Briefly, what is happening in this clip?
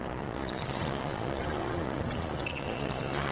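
Steady ambient noise of a large indoor sports hall during a volleyball game, with a few short squeaks and faint knocks on the wooden court.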